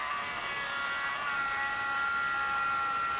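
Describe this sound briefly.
Parkside cordless angle drill starting abruptly and running steadily with a motor whine as a 10 mm bit bores into softwood timber. The drill is too underpowered for the bit: it is burning a hole in the wood rather than cutting through.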